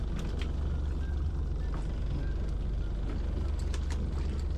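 Fishing boat's engine running with a steady low drone, with a few sharp knocks and taps over it.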